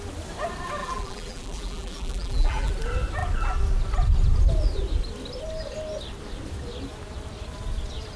the dog, the sheep and the other little friends